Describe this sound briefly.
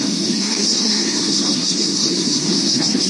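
Steady, high-pitched trilling of insects in the forest.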